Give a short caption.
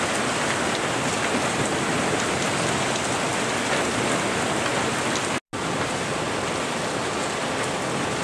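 Heavy thunderstorm rain falling steadily in a dense hiss.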